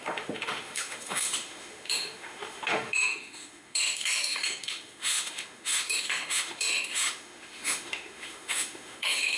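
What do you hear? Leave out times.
Metal fork clinking and scraping on ceramic dinner plates in many sharp, irregular clicks.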